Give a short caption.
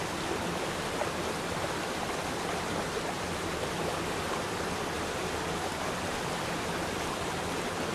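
A waterfall running: a steady, unbroken rush of falling water.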